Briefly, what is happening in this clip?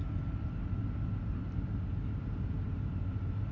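Combine harvester driving along a paved road, heard from inside the cab: a steady low engine drone with a thin constant whine above it.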